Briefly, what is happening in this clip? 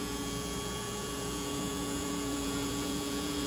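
CNC router spindle running steadily while its bit carves a wooden sign, a constant whine at several pitches over the rushing noise of the cut.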